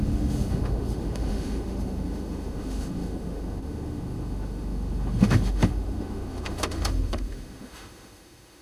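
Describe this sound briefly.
Car keys jangling with sharp clicks.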